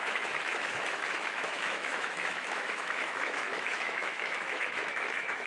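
Audience applauding at the end of a concert band piece, dense steady clapping throughout, with a thin high held note over it in the last couple of seconds.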